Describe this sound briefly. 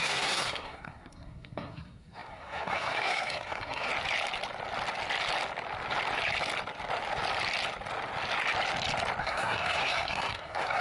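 Water sloshing and snail shells clattering against each other as snails are scrubbed and rinsed by hand in a basin, in irregular bursts.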